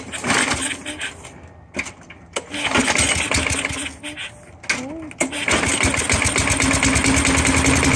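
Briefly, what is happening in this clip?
Craftsman push mower's 4.5 hp Tecumseh engine being pull-started after priming.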